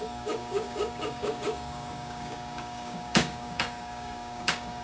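Cotton swab scrubbing the tape heads of a Teac A-3340 reel-to-reel deck: a quick run of short rubbing strokes, about five a second, in the first two seconds. Then come three sharp clicks, the first the loudest, over a steady electrical hum.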